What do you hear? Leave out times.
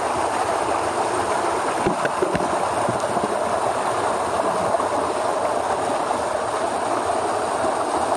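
Mountain stream water rushing and splashing over rocks close by, a loud steady rush.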